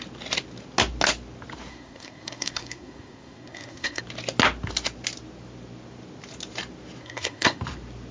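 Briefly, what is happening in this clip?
Trading cards in hard plastic holders being set down on a display stand: scattered sharp plastic clicks and taps.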